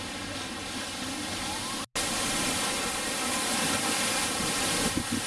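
Rough, muddy surf churning and breaking in a steady rush. It cuts out for an instant about one and a half seconds in, then carries on a little louder.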